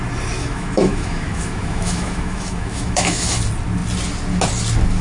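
A serving spoon stirring cooked rice in a metal pot: a few faint knocks and soft scrapes over a low steady hum.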